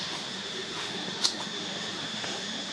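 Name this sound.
monkey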